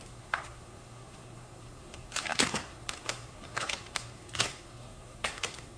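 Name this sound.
chopsticks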